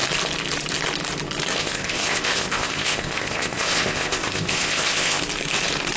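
Clear plastic packaging crinkling and crackling irregularly as it is handled.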